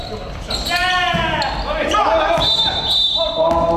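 Live basketball game in a gymnasium: a basketball bouncing on the hardwood floor amid players' shouts and calls, echoing in the hall. A short high squeak comes about two and a half seconds in.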